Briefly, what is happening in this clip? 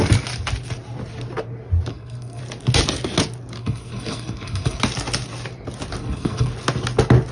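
Clear plastic shrink-wrap being torn and crinkled off a cardboard box by hand, with scattered sharp crackles and rustles. A steady low hum runs underneath.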